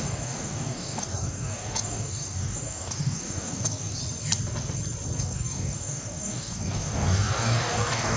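A steady high-pitched insect drone over a low rumbling outdoor noise, with a few sharp clicks.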